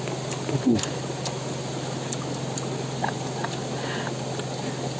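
Close-up chewing of a mouthful of fern fruit, with small wet mouth clicks and smacks, over a steady rush of stream water. A short hummed 'mm' about a second in.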